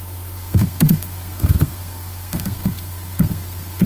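Computer keyboard keys clicking in an uneven run of about seven keystrokes as text is typed, over a steady low hum.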